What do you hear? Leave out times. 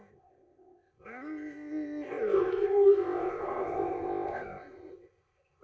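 Dogs howling together: an Alaskan malamute and huskies, in five long howls separated by short pauses.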